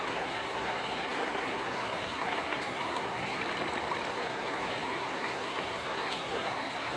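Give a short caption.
Running water: a steady, even rushing noise.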